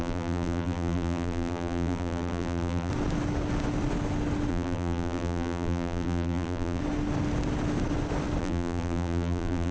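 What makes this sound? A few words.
motorcycle engine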